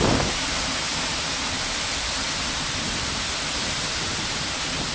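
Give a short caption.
A waterfall's falling water heard up close, a steady, even rush with no rhythm.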